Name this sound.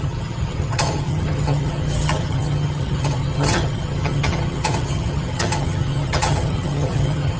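spatula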